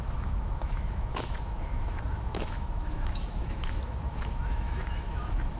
cologne, stadtgarten, weg an spielplatz
stereofeldaufnahmen im september 07 - abends
project: klang raum garten/ sound in public spaces - in & outdoor nearfield recordings